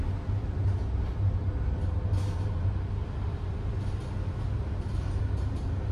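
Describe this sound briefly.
Cabin noise of a transit bus driving at speed: a steady low drone of engine and road noise, with a few brief clicks.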